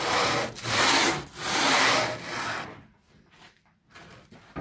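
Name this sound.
angle grinder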